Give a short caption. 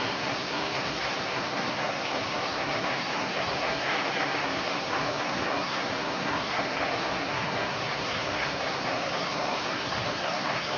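Continuous fish fryer running: a steady hiss of fish sizzling in hot oil over a low machine hum.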